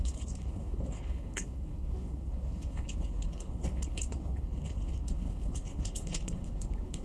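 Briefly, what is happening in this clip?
Irregular light clicks and crackles, a few sharper than the rest, over a steady low rumble.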